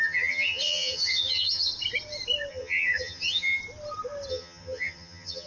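Outdoor birdsong: a dove coos a three-note phrase, short-long-short, repeating about every second and a half, while small songbirds chirp and trill higher above it.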